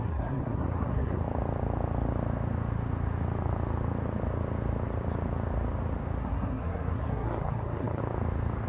berlin, tempelhofer feld: rollweg nahe a - the city, the country & me: taxiway close to freeway a 100
taxiway close to suburban railway and freeway a 100, police helicopter monitoring the area, sound of the freeway, suburban train passes by
the city, the country & me: may 8, 2010